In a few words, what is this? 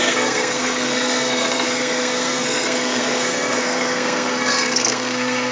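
machine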